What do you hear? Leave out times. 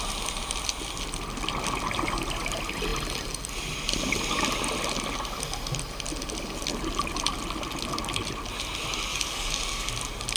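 Steady, muffled water noise heard underwater through a dive camera's housing while swimming over the seabed.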